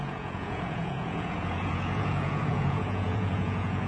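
Ford 6600 tractor's three-cylinder diesel engine running steadily and loudly as the tractor works through loose soil.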